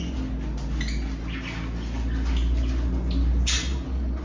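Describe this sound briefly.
A small flock of budgerigars calling.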